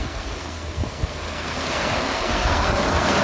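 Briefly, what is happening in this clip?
Small waves breaking on a sandy beach and washing back.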